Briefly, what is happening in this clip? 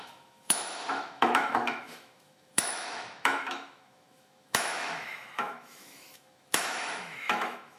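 Heavy hammer striking a red-hot rivet in a steel beam, forming its domed head.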